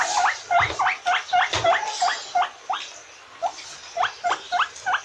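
Guinea pig squeaking: quick short rising squeaks, several a second, in a dense run, then a short lull and a sparser second run.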